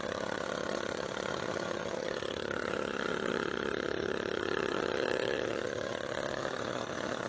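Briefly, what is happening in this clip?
Turbocharged single-cylinder two-stroke petrol engine running steadily and loudly on a test stand.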